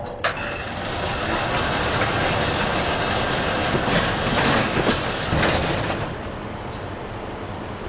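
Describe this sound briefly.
High-speed fabric roll-up door (Speedor Super) working.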